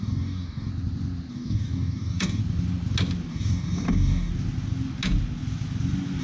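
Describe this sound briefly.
A low, pulsing mechanical rumble from the stationary gas-turbine-powered street rail.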